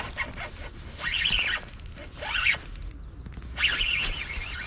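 Spinning reel being cranked in short bursts with pauses between: a whirring, clicking retrieve repeated about four times, the stop-and-go step retrieve of a jig lure.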